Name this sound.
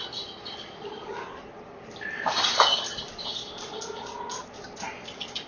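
clattering objects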